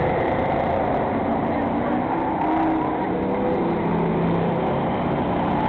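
Enduro stock cars racing on an oval: several engines running together in a loud, steady roar, with individual engine notes drifting up and down as cars pass.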